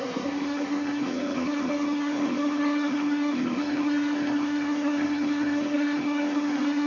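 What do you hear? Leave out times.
Steady hum: one constant low tone with fainter higher tones over a light hiss, unchanging throughout.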